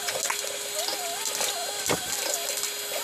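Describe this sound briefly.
Chickens clucking faintly and repeatedly, over a steady low hum, with a few soft clicks.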